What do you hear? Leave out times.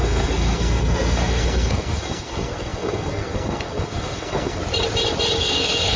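Road traffic with a steady low engine rumble and wind noise.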